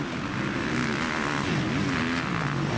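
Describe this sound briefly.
Motocross dirt-bike engines revving hard on a dirt track, the pitch rising and falling again and again as the riders work the throttle through jumps and turns.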